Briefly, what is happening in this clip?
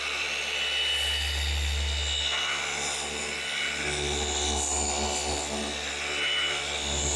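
Flex FX3331 24V cordless gear-driven orbital polisher running steadily, its pad buffing polish on a car's painted hood. A steady low hum with a faint high whine above it.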